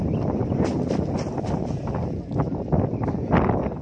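Wind buffeting the microphone, a steady low rumble with a few short knocks.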